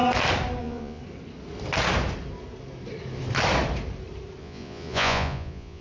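Mourners doing matam, striking their chests in unison with a sharp slap about every one and a half seconds, four strikes, keeping time for a nauha lament. A male voice chanting the nauha ends about half a second in.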